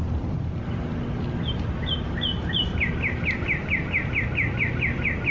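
A songbird singing: four high, clear notes, then a rapid run of about a dozen downward-slurred notes, about five a second, stopping abruptly. It sings over a steady low background rumble.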